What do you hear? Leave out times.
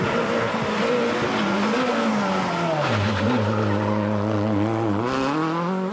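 Renault Clio rally car's engine under hard driving. The revs fall as it brakes for a tight bend, hold low through the turn.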